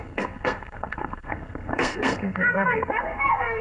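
Chunks of vegetable dropped by hand into a pot of simmering broth, a string of sharp plops and knocks, the two loudest about halfway through, followed by quiet talking.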